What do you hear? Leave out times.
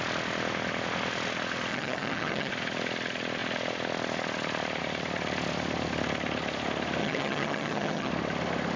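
Radial piston engine of a propeller-driven trainer aircraft running steadily as it taxies, a continuous propeller drone.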